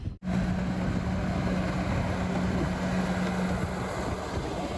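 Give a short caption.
Miniature passenger train running along its track: a steady low hum over the noise of the cars rolling on the rails.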